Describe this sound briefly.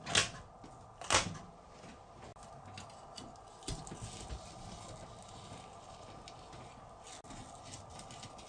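A kitchen knife working a large yellowtail (buri) on a plastic cutting board: a series of sharp knocks and thuds as the knife and fish strike the board.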